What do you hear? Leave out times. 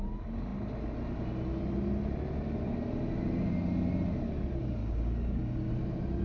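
The Mercedes-Benz OM457hLA diesel engine of a 2006 Citaro O530G articulated bus, heard from inside the passenger cabin, pulling under acceleration. Its pitch climbs, drops back and climbs again as the Voith automatic gearbox shifts up.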